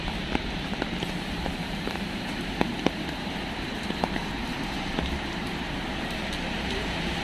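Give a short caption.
Steady rain falling on a city street, a hiss with many small drop clicks.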